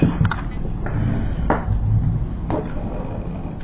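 A few faint, sharp clicks and taps as a plastic tracker frame is handled and set down onto the metal standoffs of a robot-car chassis, over quiet room tone.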